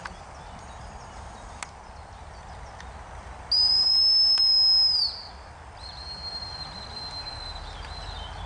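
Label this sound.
dog whistle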